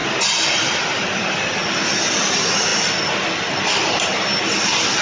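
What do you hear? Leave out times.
T-handle hex key working a bolt in an electric scooter's steering head.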